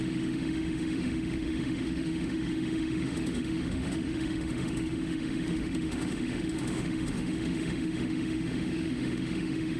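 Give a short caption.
Cabin noise of a Boeing 787-8 taxiing, heard inside the cabin: its GEnx-1B engines at taxi power give a steady low hum with a couple of held tones over a constant airy hiss.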